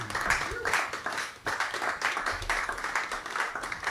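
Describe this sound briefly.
A small audience applauding between songs.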